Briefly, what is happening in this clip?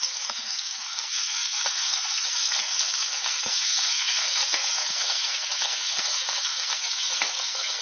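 Pieces of katla fish, rubbed with salt and turmeric, sizzling as they fry in hot mustard oil in a kadai: a steady hiss with scattered small crackles and pops.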